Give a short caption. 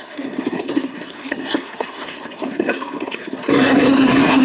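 Hardtail mountain bike rolling over a rough trail, with light crackles and rattles from the tyres and bike.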